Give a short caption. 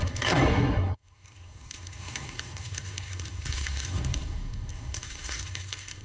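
Hand tools rasping and rubbing on the steel parts of a rusted TT-30 pistol: dense repeated strokes in several short takes joined by abrupt cuts.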